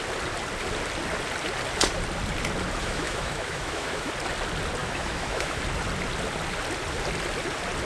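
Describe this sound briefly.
Small brook swollen with high water rushing steadily.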